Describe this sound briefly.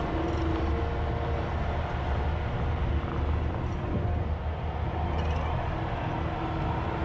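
Excavator's diesel engine running under load with its hydraulics whining, the pitch shifting as the machine works. A few sharp knocks.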